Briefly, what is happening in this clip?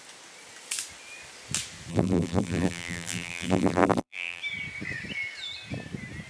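Garden birds singing and chirping continuously, several birds at once. Two stretches of low rumble break in.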